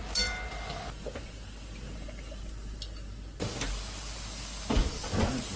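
A pan of boneless chicken feet bubbling in water, with one sharp clink about half a second in. From about three and a half seconds in, minced garlic sizzles in oil in a nonstick wok, with a knock a little later.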